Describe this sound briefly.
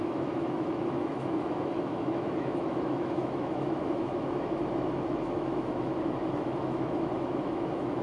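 Steady cabin noise inside a Boeing 737-800 during descent: an unbroken drone of engines and air rushing past the fuselage, with a constant low hum.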